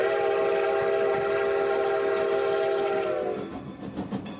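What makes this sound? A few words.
train horn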